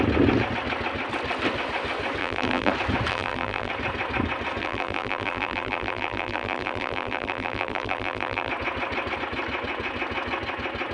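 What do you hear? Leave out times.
Small engine of a bangka outrigger fishing boat running steadily with a fast, even beat. A few brief low thumps break through.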